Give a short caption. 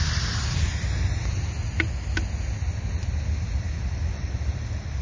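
Sausages in beer sizzling and hissing with steam in a pan over an Esbit pocket stove.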